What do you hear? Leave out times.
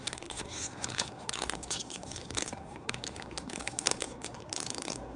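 Foil wrapper of a Panini Score football card pack crinkling in the hands and being torn open, a stream of irregular crackles.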